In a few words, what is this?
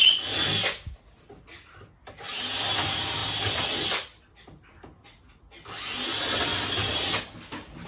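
power drill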